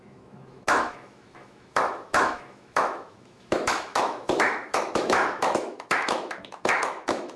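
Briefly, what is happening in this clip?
Slow clap.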